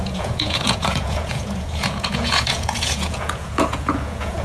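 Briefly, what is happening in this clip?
A spoon clinking against a drinking glass several times at irregular intervals while stirring a glass of Milo, over a low steady hum.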